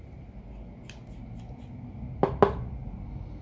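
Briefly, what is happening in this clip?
A precision Torx screwdriver and a plastic smartwatch case being handled as the back-cover screws are undone.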